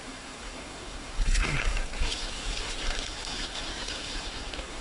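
A hooked fish splashing and thrashing at the water's surface close to the bank, starting suddenly about one and a half seconds in with a loud first splash, then lighter irregular splashing.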